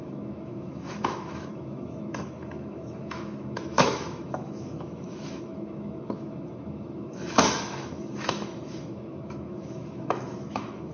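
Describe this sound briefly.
Kitchenware clinking and knocking as a glass baking dish and a large mixing bowl are handled and food is scooped between them. The knocks come irregularly.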